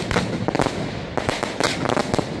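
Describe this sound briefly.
Fireworks going off in a dense, rapid string of crackles and pops.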